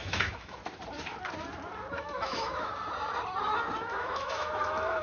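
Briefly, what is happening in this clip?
A flock of chickens clucking and calling together, many voices overlapping, with a few knocks among them.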